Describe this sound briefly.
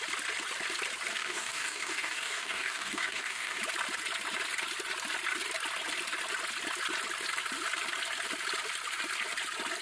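Water from the spout of a stone-wall fountain falling in a thin stream and splashing into the stone trough below.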